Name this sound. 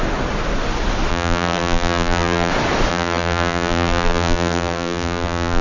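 rushing noise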